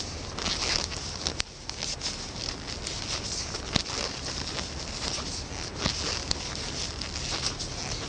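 Circular knitting needles clicking and tapping irregularly as knit stitches are worked, with yarn and fabric rustling under the fingers, over a steady hiss.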